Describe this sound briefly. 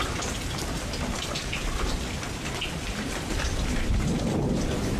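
Steady rain falling.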